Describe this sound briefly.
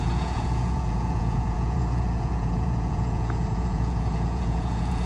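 Heavy diesel construction machinery running steadily.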